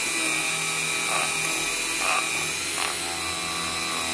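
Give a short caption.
Hand-held rotary tool spinning a small wire brush against metal, scrubbing rust off old hand-pump parts.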